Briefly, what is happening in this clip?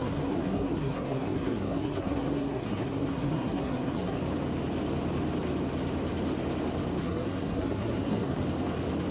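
An engine running steadily at an even level, with a low hum and a rapid, even knocking rattle.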